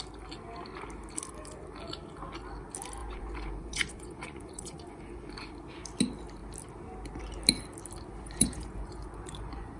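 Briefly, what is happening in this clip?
Close-miked mouth sounds of eating spicy instant noodles with fried egg.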